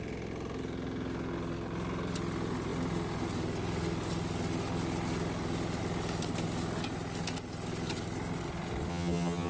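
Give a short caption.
Morrison rotary lawn mower's four-stroke engine running steadily while being pushed through grass, with a knocking from inside the engine that sounds like bearing knock.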